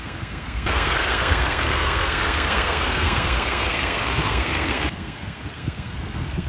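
A steady rushing noise, spread evenly from low to very high pitch, that starts abruptly about a second in and stops abruptly about four seconds later, over a low rumble.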